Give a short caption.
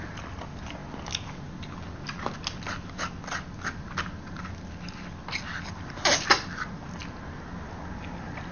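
Close-up eating sounds: crunching and chewing of crispy fried chicken, irregular crisp bites scattered throughout.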